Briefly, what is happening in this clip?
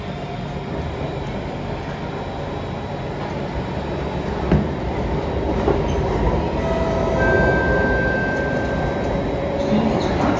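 Alstom Metropolis C830 metro train pulling away from a station and accelerating, heard from inside the car. The traction motors give a whine that rises in pitch over a growing rumble of wheels on rail.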